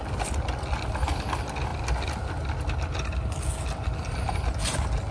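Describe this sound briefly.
Large-scale model diesel locomotive and its four wagons rolling slowly along garden-railway track: a steady running rumble of wheels on the rails, broken by frequent irregular clicks as the wheels pass over rail joints.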